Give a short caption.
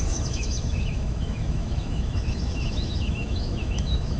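Birds calling and chirping across the water over a steady low rumble.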